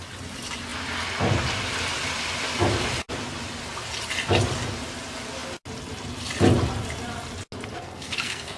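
Hot water poured from a glass cup into a pot of broken rice and vegetables, splashing as it lands, with a few louder splashes. The pouring cuts off abruptly several times.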